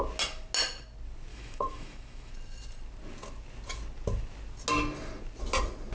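Metal kitchen tongs clinking against a stainless steel pot and a plate as garlic cloves and rosemary sprigs are lifted into the pot and moved about, a string of separate sharp clinks with a short ring after each.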